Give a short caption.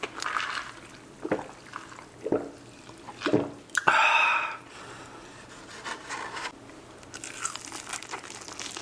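Close-miked chewing and biting of a bone-in chicken wing: a steady run of wet smacks and small crunches.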